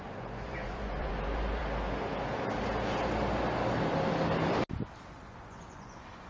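Road traffic on a street: a broad rushing noise with a low rumble that builds for about five seconds and then cuts off suddenly, leaving a quieter steady outdoor background.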